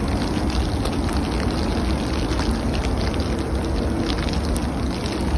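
Freezing rain coming down steadily on ice-crusted snow and branches: a continuous hiss of many tiny ticks.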